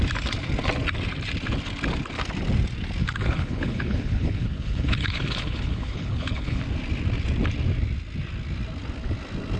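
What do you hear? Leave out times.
Mountain bike riding over a dirt singletrack: wind buffeting the camera microphone over a constant rumble of tyres on dirt, with frequent sharp clicks and rattles from the bike as it goes over roots and rocks.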